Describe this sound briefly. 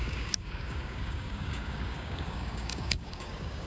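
Steady low outdoor rumble with no voice.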